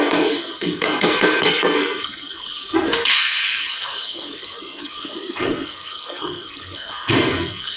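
Small metal screws and fittings clicking and a plastic hardware bag rustling as they are handled by hand. There is a quick run of sharp clicks in the first two seconds, then softer rustling with a single thump about seven seconds in.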